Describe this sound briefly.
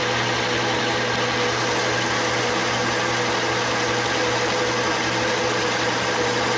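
Rockwell 10-inch metal lathe running under heavy load, taking a 0.100-inch-deep turning cut on a steel shaft with a carbide insert: a steady machine hum with the hiss of the cut over it. The cut is at the limit of what the lathe can push.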